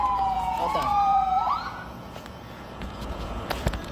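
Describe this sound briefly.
An emergency-vehicle siren wailing.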